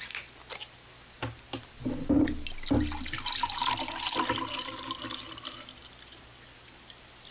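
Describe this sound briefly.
Makgeolli poured from a plastic bottle into a glass beer mug: a few light clicks and taps of the bottle being handled.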